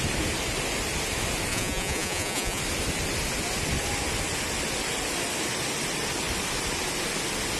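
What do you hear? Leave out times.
Waterfall water rushing and splashing down over rocks.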